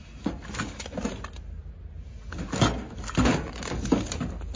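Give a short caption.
Plastic food packaging crinkling and rustling as shrink-wrapped boxes and pouches are handled and pulled out of a metal storage can, in two bursts of handling, over a steady low rumble.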